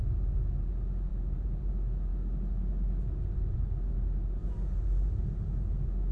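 Ford F-350 Super Duty dually pickup idling, a steady low rumble heard from inside the cab, with a faint hiss about four and a half seconds in.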